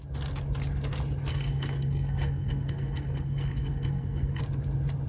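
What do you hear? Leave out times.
A kitten scratching and digging in pellet litter in a plastic litter box.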